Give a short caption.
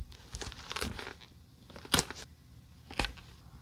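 Seam ripper cutting the stitches of a leather handbag's fabric lining: a run of irregular sharp snaps as the threads part, with the lining fabric tearing as it is pulled loose.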